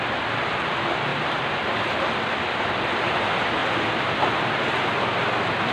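Heavy typhoon rain pouring down in a steady, even rush that does not let up.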